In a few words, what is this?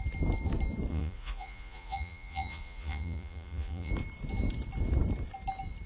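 sheep bell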